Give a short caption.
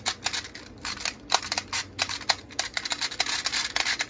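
Rubik's Clock being turned fast by hand: dense runs of small clicks from its dials and pins, with quieter gaps between.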